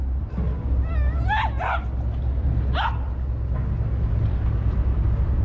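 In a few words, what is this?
dog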